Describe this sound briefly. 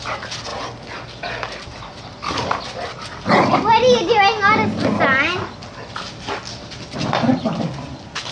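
Two dogs play-fighting, making bursts of vocal noise as they wrestle.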